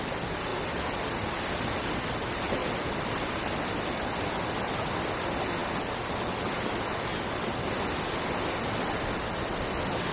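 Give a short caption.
Steady rush of water tumbling over a weir into the pool below.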